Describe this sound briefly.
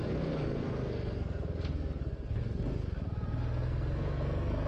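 Royal Enfield Classic 350's single-cylinder engine running under way, with about 35,000 km on it. The revs fall and rise a few times as the throttle is eased off and opened again.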